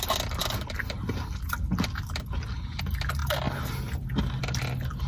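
Two people chewing crunchy fried mini taco shells: a run of small, irregular crisp crunches over a low steady hum.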